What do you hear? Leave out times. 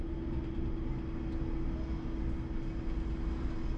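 Inside the cab of a Hess lighTram 19 DC trolleybus on the move: a steady mid-pitched hum over low rumble from the road, with scattered knocks and rattles.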